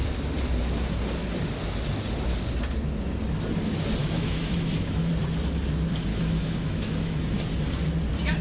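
A sportfishing boat's engines run at a steady low rumble, with water churning around the stern and wind buffeting the microphone. A short shout is heard near the end.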